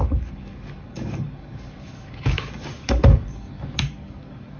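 Glass jug of an electric tea maker being handled and set on its base: a few light knocks and clicks, the loudest a little after two and a half seconds in, then a sharp click about three and a half seconds in as its power button is pressed on.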